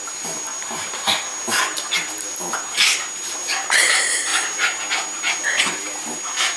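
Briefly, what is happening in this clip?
A Cairn terrier rolling and rubbing itself on a wood floor and rug to dry off after a bath: irregular scrabbling, scratching clicks of claws and fur on the floor, with short dog vocal noises mixed in.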